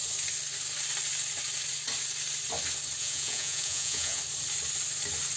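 Pork rib pieces sizzling in oil in a stainless steel wok while a wooden spatula stirs and scrapes them, with a few light knocks of the spatula on the pan. The sound breaks off for an instant near the end.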